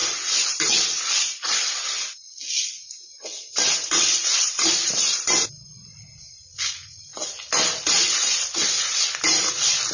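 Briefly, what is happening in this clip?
Steel ladle stirring and scraping dry coriander seeds, chana dal and dried red chillies around a metal kadai as they dry-roast.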